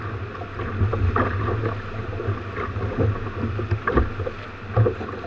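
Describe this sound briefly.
Sea water sloshing and splashing against a sea kayak's hull as the swell surges around it in a narrow rock channel.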